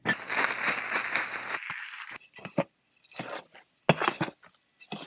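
Coco peat and perlite potting mix hissing as it is poured into a wheelbarrow for about two seconds, then rustling and scraping in short separate bursts as it is stirred by hand. The loudest burst comes a little past three and a half seconds in.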